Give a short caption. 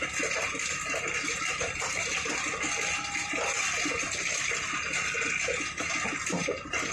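Steady open-air background noise.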